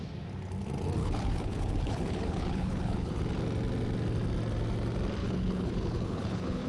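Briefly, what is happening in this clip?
Engine of a Chevrolet 4x4 modified pulling truck firing up after starter trouble.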